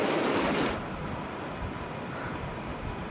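Mountain stream rushing over rocks, a loud steady rush that cuts off suddenly about half a second in, leaving a much fainter steady hiss of open-air wind.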